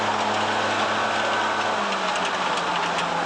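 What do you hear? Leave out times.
Heavy tracked carrier's engine running steadily.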